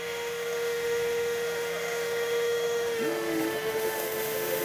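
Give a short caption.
Hoover Total Home Pet upright vacuum running while it sucks up cat litter from a rug, with a steady motor tone.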